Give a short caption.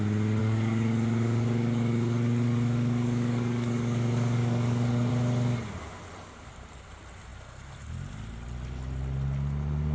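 Land Rover Discovery TD5's five-cylinder turbodiesel revving hard and held at high revs under load in deep mud.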